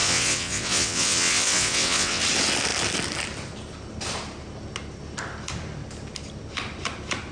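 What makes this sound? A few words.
plastic packaging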